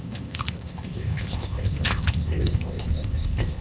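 Mud-soaked cast net being worked by hand in wet mud: soft wet handling noise with a few sharp clicks, the clearest about two seconds in, over a low steady rumble.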